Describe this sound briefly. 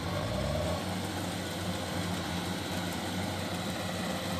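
Kubota combine harvester diesel engines running under load while one combine tows another out of the mud.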